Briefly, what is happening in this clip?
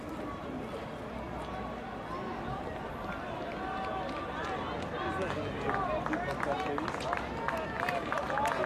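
Spectators talking and calling out around the track, with many voices overlapping.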